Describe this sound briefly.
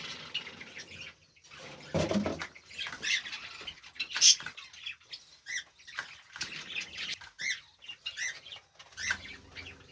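Cockatiels chirping and calling over and over in their breeding cages.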